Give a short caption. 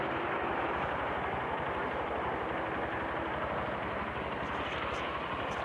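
Motorcycle riding through city traffic.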